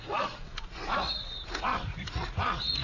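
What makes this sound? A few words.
shouting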